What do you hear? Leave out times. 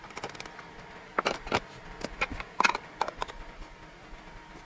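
Plastic food tubs and lids being handled on a table.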